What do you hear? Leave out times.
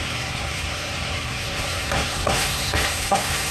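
Sausage and pork sizzling steadily as they brown in hot oil in a pot.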